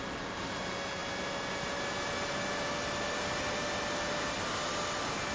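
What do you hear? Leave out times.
Go Discover FPV model plane's electric motor and propeller, heard from the onboard camera, running at a steady cruise throttle. It makes a steady whine with overtones over a constant hiss of air rushing past the airframe.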